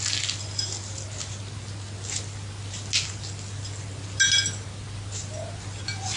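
Crisp baked empanada crust crackling faintly as it is torn open by hand: a few scattered short crackles, the loudest about four seconds in.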